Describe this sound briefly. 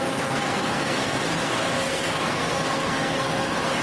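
Sawmill machinery running steadily and loudly: a 42-inch circle saw squaring walnut logs on its carriage, with roller conveyors. It makes a dense, unbroken mechanical noise with a faint steady hum under it.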